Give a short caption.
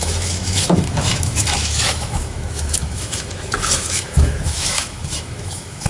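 Knife cutting through a pineapple's tough skin and crown in irregular rasping, scraping strokes.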